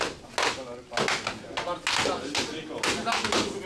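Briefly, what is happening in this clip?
Jiu-jitsu belts lashing a newly promoted student's back as he walks a belt-whipping gauntlet.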